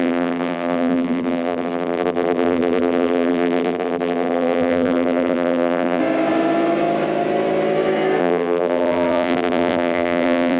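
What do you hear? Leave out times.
2011 Suzuki GSX-R 750's inline-four engine running hard on track, pitch rising and falling with the throttle through the corners. There are a few brief sharp dips and jumps in pitch.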